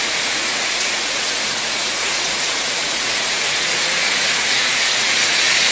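Heavy rain falling on a wet street: a steady hiss that grows slightly louder near the end.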